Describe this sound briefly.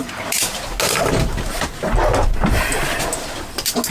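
Handling noises as a spiral steel-reinforced plastic hose is worked by hand.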